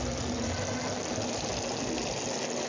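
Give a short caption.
Fish curry with potato and tomato simmering in a kadai: a steady, soft sizzling hiss.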